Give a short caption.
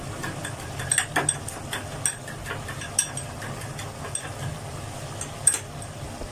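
Metal spoon clinking and scraping against a small glass bowl as fried onions are stirred into yogurt: scattered light taps and clicks over a low steady hum.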